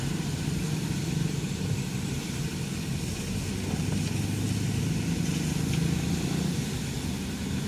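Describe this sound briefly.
Steady engine and road noise of a car driving slowly in traffic on wet streets, heard from inside the cabin as a continuous low rumble.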